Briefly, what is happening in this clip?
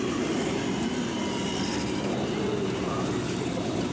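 Electric motors and geartrains of radio-controlled scale crawler trucks whining as they crawl, rising and falling with the throttle.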